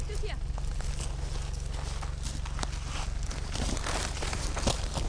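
Footsteps and brush rustling in low scrub, with many short crackles, over a steady low hum.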